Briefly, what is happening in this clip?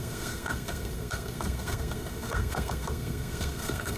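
Scattered light clicks and knocks of thin wood-laminate panels being handled and pushed into their slots.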